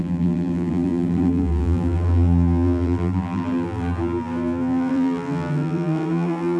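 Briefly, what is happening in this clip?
Toyota AE86's 4A-GE four-cylinder with individual throttle bodies, carrying a ported small-port head and Kelford 193C cams, making a full-throttle dyno pull.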